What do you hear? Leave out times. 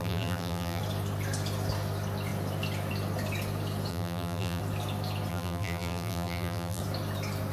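Aquarium equipment running: a steady low electric hum under continual small drips and bubbling of water in the tank.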